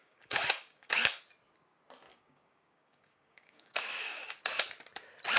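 Cordless drill handled for a bit change: two sharp knocks about half a second in, then a harsh rattling burst lasting about a second from the keyless chuck as it is worked open, and another just before the end.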